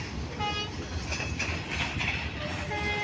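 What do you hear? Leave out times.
Freight train of hopper wagons rumbling past on the track, with a horn sounding over it.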